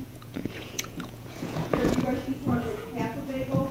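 Wet mouth clicks and sucking on a hard-candy lollipop, a few small ticks in the first second or so. From about halfway, an indistinct voice mumbles in short held tones.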